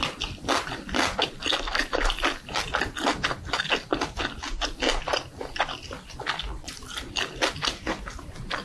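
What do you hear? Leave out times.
Close-miked chewing of mini gimbap, the seaweed-wrapped rice roll, with crisp, crunchy, wet mouth sounds.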